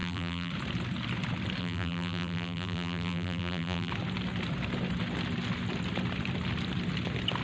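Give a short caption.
Light rain falling steadily.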